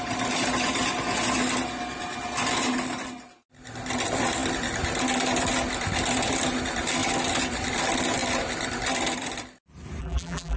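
Drill press driving an end-mill cutter along a steel shaft to cut a keyway: a steady motor hum with the scraping and chatter of the cutter biting into the metal. The sound cuts out abruptly about 3.5 s in and again about 9.5 s in, and a lower, rougher sound follows the second break.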